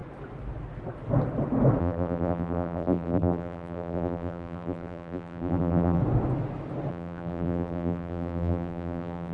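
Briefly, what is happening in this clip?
Thunder rolling during a rainstorm.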